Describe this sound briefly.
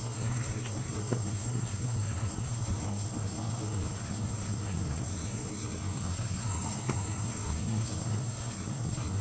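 Steady high-pitched insect drone, one unbroken tone, over a low steady background hum.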